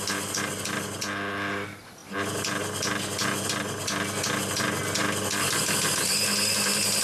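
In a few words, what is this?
ink pump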